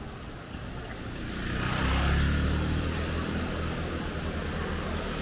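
A motor vehicle passing close by on a street: its engine and tyre noise swell to loudest about one and a half seconds in, then keep up a steady low rumble.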